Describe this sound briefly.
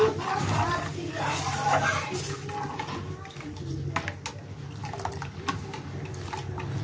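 Metal ladle stirring thin kadhi batter of yogurt and gram flour in a metal kadai: irregular scrapes and clinks of the ladle against the pan with the liquid sloshing, over a steady low hum.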